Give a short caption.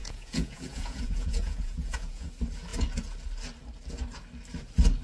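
Scrubbing a stainless steel kitchen sink with a sponge: irregular rubbing noise with sharp knocks on the metal several times.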